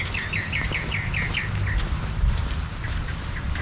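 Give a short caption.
Small songbirds chirping.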